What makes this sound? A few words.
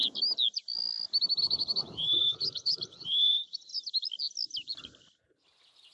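budgerigar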